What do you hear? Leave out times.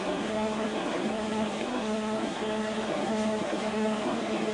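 A steady machine hum with a low held tone and a faint hiss, unchanging throughout, like a running ventilation fan or other workshop machinery.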